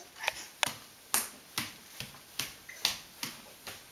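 A crawling baby's hands slapping on a bare hardwood floor, a sharp pat about every half second.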